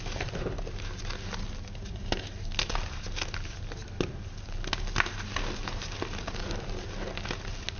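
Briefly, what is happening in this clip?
Reformed gym chalk being crushed and crumbled by hand into loose chalk powder: dry crunching and crackling with irregular sharp snaps as the chunks break.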